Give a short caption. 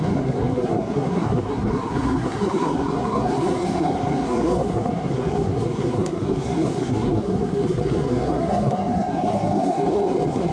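Electric multiple-unit local train gathering speed: its traction motors whine in several tones that climb slowly and steadily in pitch, over the rumble of the wheels and a clatter of rail joints.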